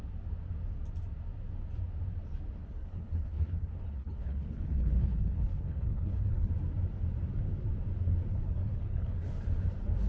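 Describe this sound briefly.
Keihan limited express electric train heard from inside the passenger car while running, a steady low rumble of wheels and motors.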